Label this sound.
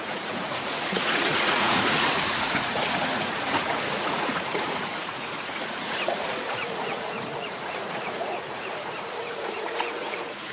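ocean waves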